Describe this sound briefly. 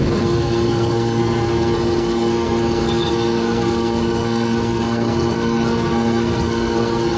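Hydraulic scrap-metal baler's power unit running with a steady hum of several fixed tones.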